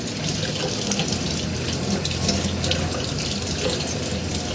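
Kitchen faucet running steadily into a stainless steel sink, the stream splashing over grape tomatoes being rinsed in cupped hands.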